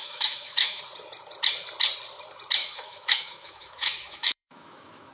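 Great spotted woodpecker giving a series of sharp, high 'kik' calls, about three a second at first, then slower and uneven. The calls stop abruptly about four and a half seconds in, leaving near silence.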